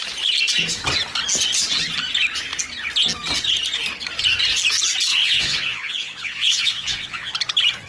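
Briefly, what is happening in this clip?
A colony of budgerigars calling all at once: a continuous, dense chatter of short, high chirps and squawks from many birds.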